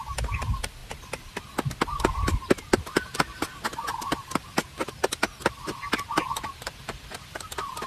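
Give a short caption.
Rapid, irregular tapping clicks throughout.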